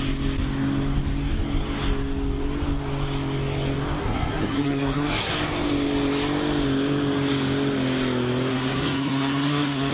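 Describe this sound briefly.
Super Stock pulling tractor's turbocharged diesel engine at full throttle under load during a pull.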